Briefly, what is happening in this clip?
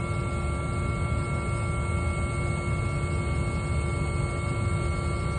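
Cabin noise of an AgustaWestland AW139 twin-turbine helicopter in cruise flight. It is a loud, steady low rumble with several constant high whining tones over it, unchanging throughout.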